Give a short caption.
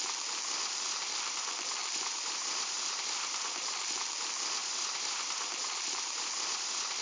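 Fine sand pouring in a steady, even hiss that holds without a break.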